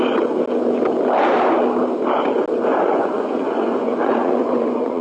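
Noisy emergency telephone call recording between spoken lines: a steady rushing hiss over a constant low hum, swelling briefly about one and a half seconds in.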